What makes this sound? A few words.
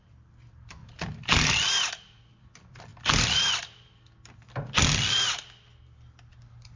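impact wrench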